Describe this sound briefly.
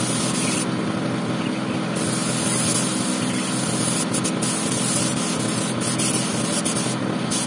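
Compressed-air spray gun hissing as it sprays melamine gloss lacquer, the hiss cutting out briefly several times, over a steady machine hum.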